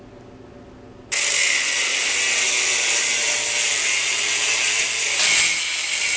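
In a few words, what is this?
angle grinder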